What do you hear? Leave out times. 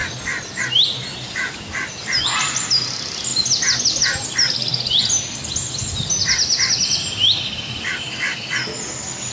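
Small birds chirping and calling: many quick rising chirps and short rapid trilled phrases repeating over and over.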